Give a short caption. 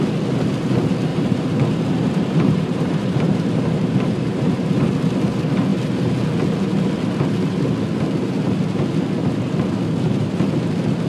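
Torrential rain falling steadily on a car's roof and windshield, heard from inside the cabin while driving.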